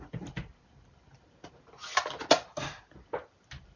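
Clear acrylic stamping block with a rubber stamp handled and set down on a craft mat: a run of light clicks and knocks, the loudest about two and a half seconds in.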